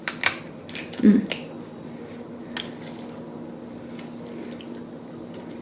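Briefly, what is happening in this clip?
Cooked crab leg shell being cracked and snapped apart by hand.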